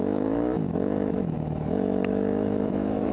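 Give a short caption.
Motocross bike engine, heard from the rider's helmet.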